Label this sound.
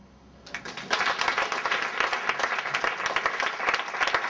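audience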